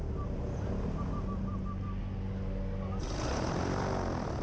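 Airboat's engine and large air propeller running steadily and loudly; about three seconds in, a rushing hiss of air joins the engine note.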